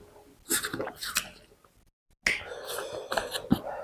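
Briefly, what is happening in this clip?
Close-miked mouth sounds of eating by hand.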